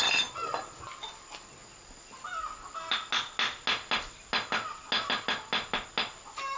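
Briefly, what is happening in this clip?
Chickens clucking now and then. Two runs of sharp taps.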